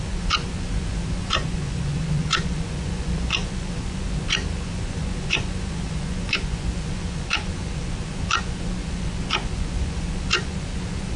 Sound effects > Objects / House appliances
Clock Ticking
I placed a large wall clock on the carpet with my recorder right up against the mechanical part of the clock and recorded it. Loops perfectly for any scene needing just an ambient clock sound ticking! Used in my visual novel: R(e)Born_ Recorded with Sony ICD-UX570, referenced with AKG K240.
clock, tic, time, wall-clock